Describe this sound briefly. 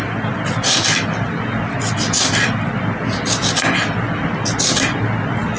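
Kitchen knife slicing and dicing a tomato on a wooden cutting board.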